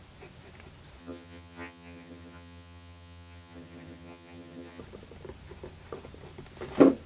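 Lamy 2000 fountain pen's gold nib scratching across paper as words are written, a faint, uneven scratching. A brief, louder sound comes near the end.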